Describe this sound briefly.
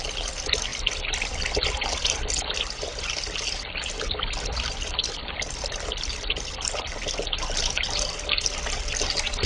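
Small backyard pond fountain trickling and splashing steadily into the pond water.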